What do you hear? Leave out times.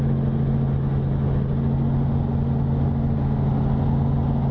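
Helicopter engine and rotor drone heard from inside the cabin in level flight: a loud, steady low hum over dense noise.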